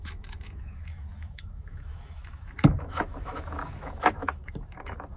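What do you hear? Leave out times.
Irregular clicks, taps and knocks of a rear grab handle and its bolt hardware being handled and fitted by hand against a Jeep Wrangler JK's overhead sound bar.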